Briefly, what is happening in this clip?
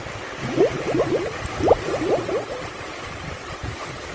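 Small waves washing in over a shallow, flat sandy beach: a steady wash.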